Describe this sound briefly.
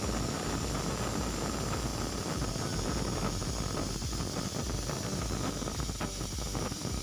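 Pressure cooker whistle blowing: steam jets out under the weight valve on the lid with a loud hiss. It starts suddenly and holds steady.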